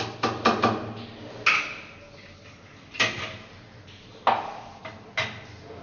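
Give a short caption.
Irregular knocks and clatter from a metal wall bracket and a spirit level being handled and set against ceramic wall tiles.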